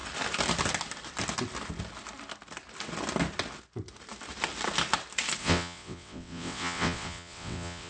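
Plastic bubble wrap crinkling and crackling as it is handled and unwrapped from a packaged enclosure, in dense irregular runs with a short lull about three and a half seconds in.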